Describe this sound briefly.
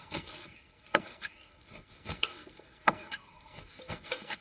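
Kitchen knives cutting food: a blade tapping and chopping on a wooden board, and crisp water spinach stalks being cut through by hand.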